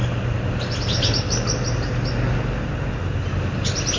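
Blacksmith lapwing calling: two quick runs of sharp, high clinking notes, one about a second in and another near the end, faint over a low steady hum.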